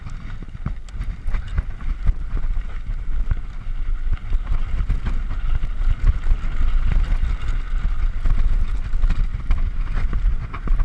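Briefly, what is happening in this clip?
Wind buffeting the microphone of a handlebar-mounted camera on a mountain bike riding down a rough dirt singletrack, with a steady low rumble and many small clicks and rattles from the bike going over bumps.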